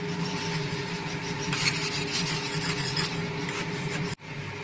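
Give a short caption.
Soap dough mixer running.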